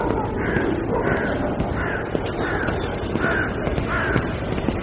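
A crow cawing: a series of about six short caws, evenly spaced about two-thirds of a second apart, over steady outdoor background noise.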